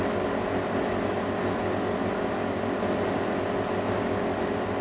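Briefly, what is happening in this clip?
Steady electric hum of an OCA film laminating machine's built-in vacuum pump, which is running to hold the LCD on the platform. It is even throughout, with several held low tones.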